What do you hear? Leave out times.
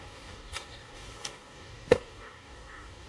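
A horse's hooves knocking on a low block as it steps up onto it: a few separate sharp knocks.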